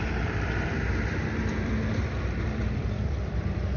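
Heavy diesel engine running steadily with a low drone; a higher steady hum in it fades out a little past three seconds in.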